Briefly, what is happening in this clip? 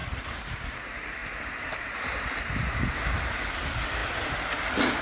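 Car tyres hissing through wet slush as traffic passes on a snowy street, swelling and fading, with wind rumbling on the microphone.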